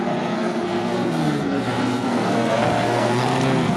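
A pack of superstock race cars' V8 engines running hard on a dirt oval, several engine notes overlapping and rising and falling as the cars go through the turn, getting a little louder past the middle.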